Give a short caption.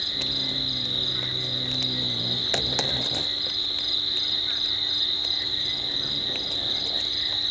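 Night insect chorus, crickets chirring in a steady high-pitched drone.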